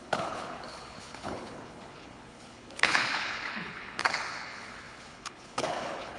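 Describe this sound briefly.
Jai alai pelota cracking against the court walls and floor in a rally.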